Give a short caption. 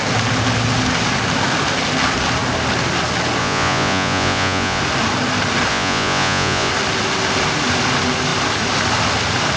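Ground-level dancing fountain: many water jets shooting up and splashing down onto the wet pavement in a steady rush of falling water, with a low uneven rumble underneath.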